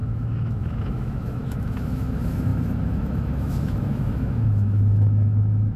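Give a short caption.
Mercedes-Benz OM936LA six-cylinder diesel engine of an O500U city bus, heard from inside the passenger cabin as the bus drives.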